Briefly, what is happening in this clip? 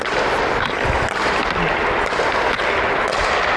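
Ice skate blades scraping and carving across rink ice, with a hockey puck clacking sharply off stick blades again and again as it is passed back and forth.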